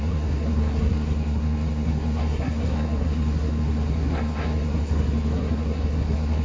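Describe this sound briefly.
Mercedes-Benz O-500U city bus's Bluetec 5 diesel engine running with a steady low drone.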